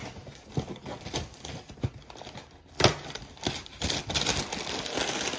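Plastic liner bag inside a cereal box crinkling and tearing as it is pulled open by hand, with a sharper crackle about two and a half seconds in.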